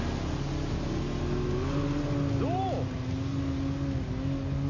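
Side-by-side UTV engine running hard as the buggy pushes through deep mud and water, with one quick rise and fall in pitch about halfway through.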